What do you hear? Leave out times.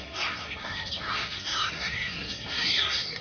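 Many caged birds calling at once: a dense, steady din of short chirps, whistles and squawks overlapping throughout, over a low steady hum.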